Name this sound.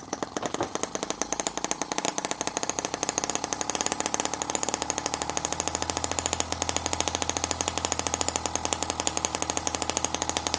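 model engine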